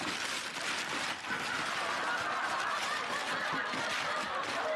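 Thin black plastic garbage bag rustling and crinkling as it is pulled open and off a cardboard box, a steady run of crackles.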